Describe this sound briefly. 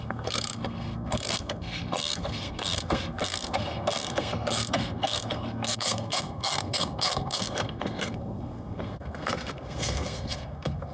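Socket ratchet clicking in quick runs as the 10 mm bolts holding the driver's airbag are loosened behind the steering wheel.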